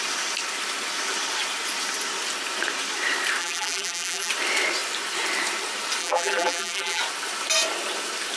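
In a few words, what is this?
background noise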